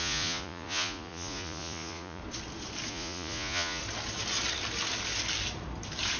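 Aluminium foil crinkling and rustling as hands fold it around a slab of soft dough. A quiet, steady crackle with a few louder crinkles.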